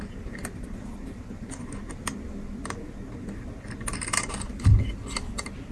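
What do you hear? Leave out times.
Small clicks, scrapes and taps of hands working a plastic auto-clicker base and tightening the brass collar on its metal rod.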